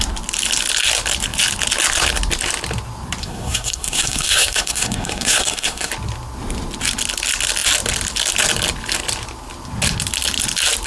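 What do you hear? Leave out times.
Upper Deck hockey card foil packs being torn open and their wrappers crinkling, in quiet repeated bursts of rustling.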